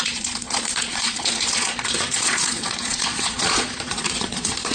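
Foil Pokémon card booster pack crinkling as it is handled and torn open, with a string of short crackles and one louder crackle about two thirds of the way through.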